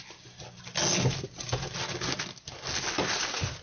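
A short, loud rip about a second in as a strap holding the packed tablet is pulled free, then irregular crinkling and rustling of the thin plastic bag as the tablet is lifted out of it.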